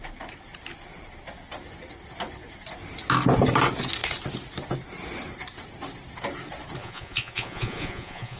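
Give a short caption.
Small clicks and plastic taps from a fused three-pin mains plug being wired: a screwdriver at the terminal screws and the plug body being handled.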